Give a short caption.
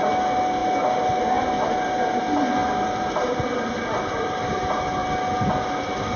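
Laboratory cone ball mill running: a steady hum from its electric motor and drive, with a continuous light clatter from inside the turning drum.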